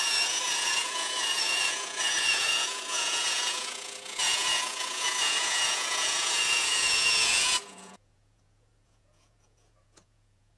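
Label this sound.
bandsaw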